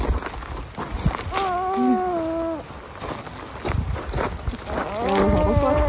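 Alpaca humming: a short steady hum about one and a half seconds in, and a longer one starting near the end, with footsteps scuffing between them.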